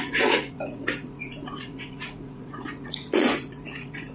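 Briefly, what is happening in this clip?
A person slurping ramen noodles.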